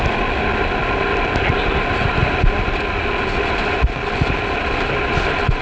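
A steady droning background noise with a few faint steady tones in it, broken by three short dull low thumps spread through the middle.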